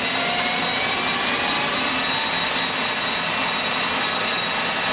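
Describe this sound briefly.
Colchester metal lathe starting up.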